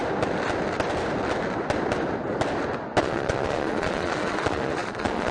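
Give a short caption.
Fireworks crackling and popping in a dense, unbroken run, with a few louder single cracks standing out.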